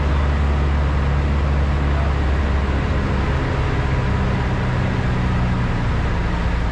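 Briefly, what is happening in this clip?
Light aircraft's engine and propeller droning steadily, heard inside the cockpit.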